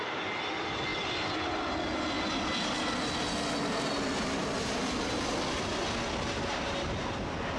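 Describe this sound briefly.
Jet airliner passing low overhead on final approach to land.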